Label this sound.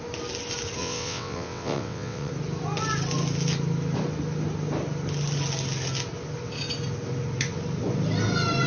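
arc welder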